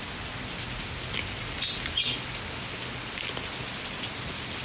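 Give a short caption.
A steady rain-like hiss, with short rustles and crinkles of hands handling washi tape in its plastic wrapping.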